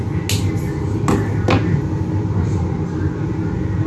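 Three sharp plastic clicks in the first two seconds, the last two close together: the cap of a dual brush marker being pulled off and snapped back on.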